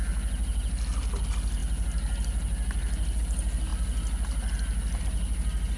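An engine running steadily at idle, with a fast, even low throb of about a dozen beats a second.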